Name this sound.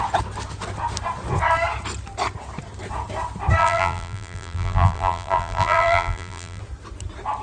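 animal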